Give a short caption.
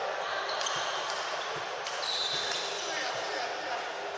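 Badminton doubles play in a large hall: sharp racket strikes on the shuttlecock and shoes squeaking on the court floor, over a constant din of voices from players on many courts.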